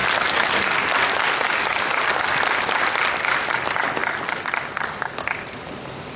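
Audience applauding, a dense patter of many hands that thins to a few last separate claps about five seconds in and then stops.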